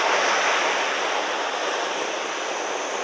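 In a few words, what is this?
ocean waves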